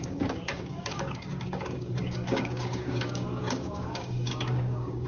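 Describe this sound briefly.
Irregular clicks, taps and rattles of a hand handling cables and parts inside an open desktop PC case, over a steady low hum.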